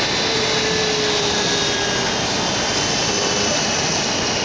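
SkyWest CRJ200's General Electric CF34 turbofan engines running after landing: a steady jet hiss with a faint high whine that slowly falls in pitch.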